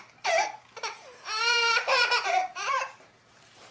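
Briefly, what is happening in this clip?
A baby laughing hard and high-pitched, in several long runs of rapid laugh pulses with short catches of breath between them.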